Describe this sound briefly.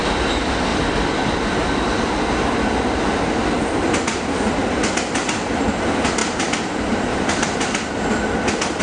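New York City subway train running through the station.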